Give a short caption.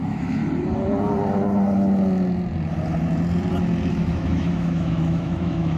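Several standard saloon speedway cars racing together, their engines rising and falling in pitch as they accelerate down the straights and back off for the corners.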